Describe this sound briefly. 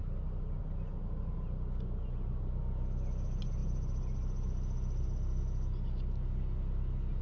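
Steady low rumble.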